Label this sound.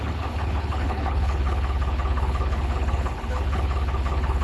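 locomotive engine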